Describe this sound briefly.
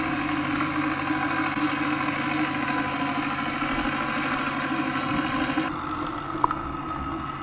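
Raw underwater sound picked up by a GoPro in its housing: a steady motor hum with several low tones, typical of boat engines heard through the water, changing abruptly where clips are cut.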